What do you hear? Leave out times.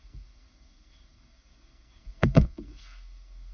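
A few soft knocks and clicks.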